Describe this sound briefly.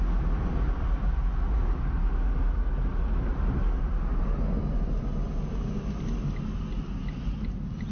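Steady low road rumble and wind noise heard inside the cabin of an electric Smart fortwo 451 driving at speed.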